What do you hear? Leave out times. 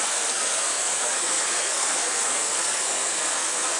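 Steady, even rush of flowing water from a stream or small waterfall.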